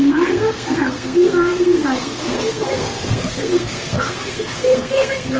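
A sponge scrubbing baking soda around a stainless steel sink basin in repeated rubbing strokes, with a voice in the background.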